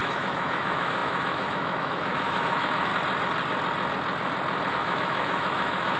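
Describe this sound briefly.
IH 956XL tractor's six-cylinder diesel running steadily under load as it pulls a Kverneland Qualidisc Farmer 3000 disc harrow. The discs and packer roller churn through dry soil and sunflower stubble, giving a dense, continuous rushing and rattling.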